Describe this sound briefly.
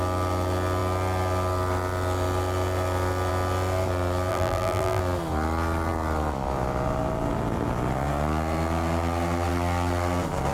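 Yamaha R15's single-cylinder engine heard from the rider's seat at road speed.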